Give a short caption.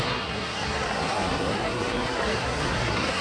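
Whitewater rapids rushing loudly around a kayak, close up, with spray and splashes hitting the microphone and adding a buffeting wind-like noise.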